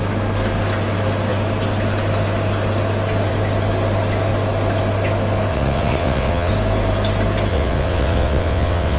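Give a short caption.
Reef aquarium running: water trickling and dripping over a steady low hum from its pumps, with scattered small ticks.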